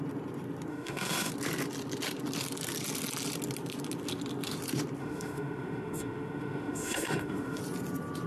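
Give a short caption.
Scattered bursts of crinkling, rustling and scraping from handling flour tortillas, a plastic tortilla bag and a wooden spatula on the ribbed plates of a contact grill, over a steady low hum.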